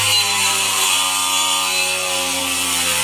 Grinder at work cutting wood